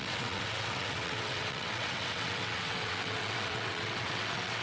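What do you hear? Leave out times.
County four-wheel-drive tractors running steadily under load while a trailed forage harvester chops grass and blows it into a silage trailer: a dense, even drone.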